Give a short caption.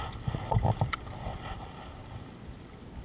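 Scattered sharp knocks and thumps in a small fishing boat.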